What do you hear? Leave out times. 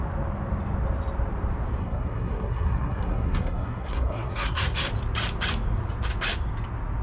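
Yellow cordless drill/driver running a motor-mount bracket bolt into an engine block in several short bursts.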